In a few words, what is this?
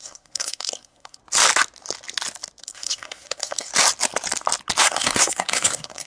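card pack wrapper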